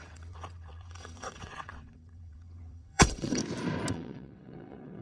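A single shot from a Zastava M76 rifle in 8mm Mauser about three seconds in, followed by a rolling echo that dies away over about a second. Faint small clicks come before it.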